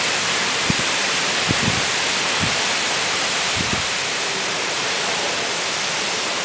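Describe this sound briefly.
Heavy typhoon rain and wind.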